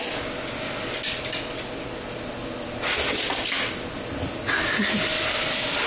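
French Bulldog puppy's claws clicking on a hardwood floor in short, scattered runs of quick ticks, followed by a soft rustling hiss in the later part.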